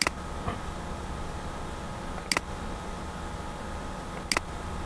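Three sharp computer mouse button clicks, about two seconds apart, over faint room noise.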